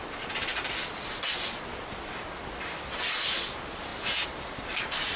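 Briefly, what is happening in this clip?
Magazine pages being handled and turned: a series of short paper rustles and flicks.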